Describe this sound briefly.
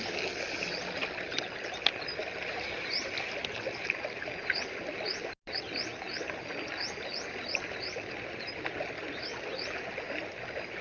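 Gentle water lapping and trickling against a small boat as it moves slowly across calm water.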